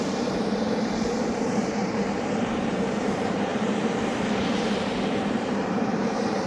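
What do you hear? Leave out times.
Aircraft engines running on a military flight line: first a steady, fairly quiet engine hum.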